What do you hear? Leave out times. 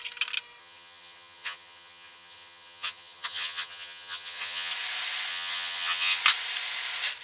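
Rapid clicks and knocks of bar clamps, a nail gun and pine boards being handled while cabinet shelves are glued and clamped.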